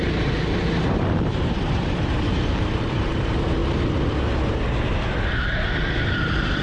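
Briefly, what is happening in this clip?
Honda GX390 single-cylinder four-stroke engine of a Sodi SR4 rental kart running hard at racing speed, its revs rising and falling lap through corners and straights. The tyres squeal several times in the corners.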